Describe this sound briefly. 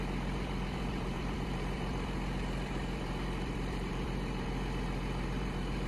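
Tractor engine idling steadily, a loud, even low hum that does not change.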